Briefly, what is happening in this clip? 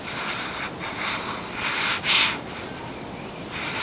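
Camera handling noise.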